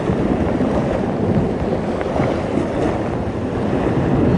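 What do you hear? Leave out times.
Sea surf washing against a rocky shore, a steady rush of water, with wind buffeting the microphone.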